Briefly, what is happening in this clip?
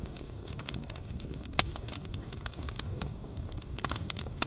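Fire burning in a fireplace: a steady low rumble under constant small crackles, with a few sharp, louder pops scattered through.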